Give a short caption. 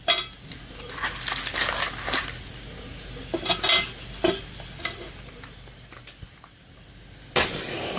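An Esbit folding steel pocket stove being unpacked and set up on a wooden table: fabric rustling and a run of light metal clicks and clatters.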